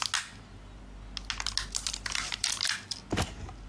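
A clear plastic clamshell food container being handled: a quick cluster of sharp clicks and crackles, then a longer run of them from about one and a half seconds in. A single soft low thump follows near the end.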